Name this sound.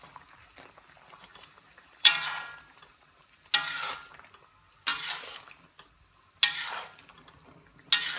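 ladle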